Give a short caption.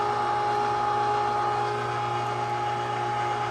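Carnivore 1-horsepower electric meat grinder running steadily with a constant hum and whine while grinding pork.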